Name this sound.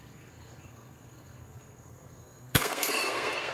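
pistol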